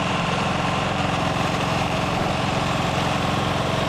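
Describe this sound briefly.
Briggs & Stratton 14.5 hp single-cylinder overhead-valve engine on a 1997 Poulan riding mower, running loudly and steadily just after being started.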